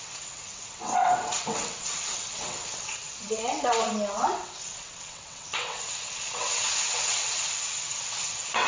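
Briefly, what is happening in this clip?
Chopped garlic sizzling in a frying pan, with a silicone spatula stirring, scraping and tapping against the pan.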